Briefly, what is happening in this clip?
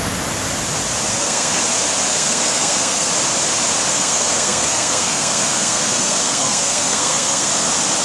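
Mountain waterfall of about 15 to 20 m pouring through a narrow rock gorge: a loud, steady rush of falling water.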